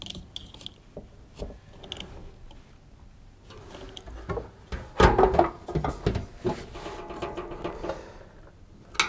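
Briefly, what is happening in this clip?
Light clicks and clatter of plastic and metal parts being refitted to a tumble dryer: the condenser fan pushed back onto the motor spindle, its nut and the heater cover put back with hand tools.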